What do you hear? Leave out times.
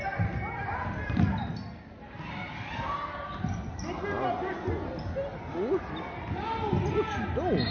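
Basketball game in a gym: a ball bouncing on the court amid many voices echoing in the large hall.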